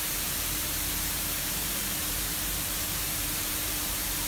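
Steady hiss of a fountain's misting nozzles spraying a fine drizzle of water into the basin, with a faint steady hum underneath.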